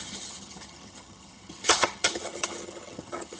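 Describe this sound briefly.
Light handling noises: scattered clicks and rustles as a power cord is picked up and moved.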